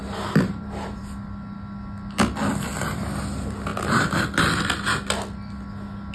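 A cardboard shipping package being handled and cut open: a sharp tap shortly after the start and another about halfway through, then a box cutter scraping and slicing along the packing tape. A steady low electrical hum runs underneath.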